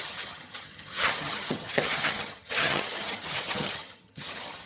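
Packing paper rustling and crinkling in a cardboard box as it is folded and pressed down by hand, in several bursts with short pauses.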